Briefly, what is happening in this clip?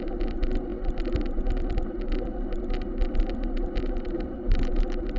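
A vehicle's engine running with a steady drone at constant speed, with a rough, uneven buffeting noise over it.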